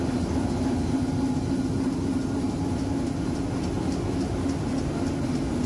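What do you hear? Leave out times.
Komori Lithrone L-440 four-colour sheetfed offset press running: a loud, steady mechanical drone with a strong low hum that holds even throughout.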